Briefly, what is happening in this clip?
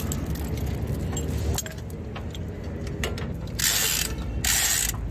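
Metal-on-metal clicking and ratcheting of hand tools and chain being worked on a truck axle, over a steady low hum.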